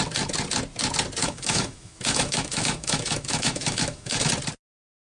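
Typewriter typing: a fast run of key strikes, a short pause about halfway, then more strikes that stop suddenly a little after four and a half seconds in.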